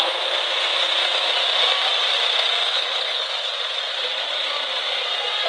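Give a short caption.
Steady hiss of background noise.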